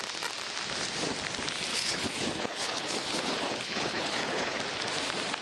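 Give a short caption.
Steady rain falling on wet ground.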